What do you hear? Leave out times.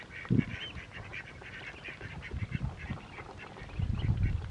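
Ducks calling, with many short high peeps throughout and a few lower quacks.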